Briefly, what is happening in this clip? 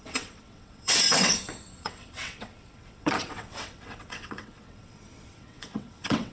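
Intermittent clicks, knocks and clatters of small metal parts and hand tools being handled on a workbench while a computer-chip heatsink is cleaned of thermal paste.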